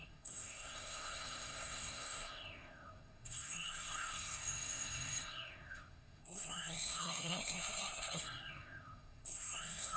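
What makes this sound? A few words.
drone motor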